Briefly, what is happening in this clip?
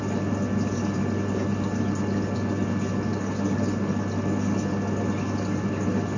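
Reef aquarium's pumps and circulating water running steadily: a constant low hum with water trickling and sloshing over it.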